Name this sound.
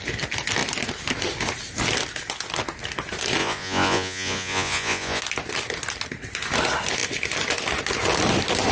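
plastic bag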